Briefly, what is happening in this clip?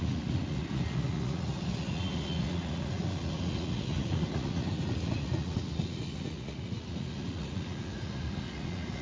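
A Norfolk Southern intermodal train's double-stack container cars rolling past at close range: a steady heavy rumble of wheels on rail, dotted with many quick clicks.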